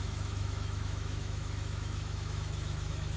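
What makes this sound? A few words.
engine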